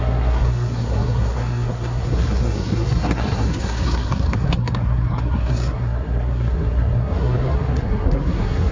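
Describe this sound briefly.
A fishing boat's engine running steadily under way, a low drone mixed with rushing wind and water noise.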